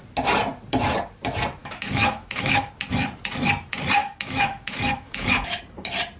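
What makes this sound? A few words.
hand file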